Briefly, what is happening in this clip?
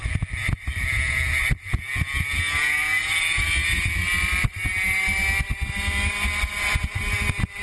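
Onboard sound of a Tony Kart racing kart's two-stroke engine accelerating.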